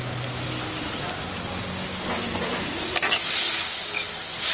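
Diced vegetables and tofu sizzling in a wok over a gas burner while a metal spatula stirs and scrapes them. There is a sharp clack of the spatula on the pan about three seconds in, and the sizzle grows louder after it.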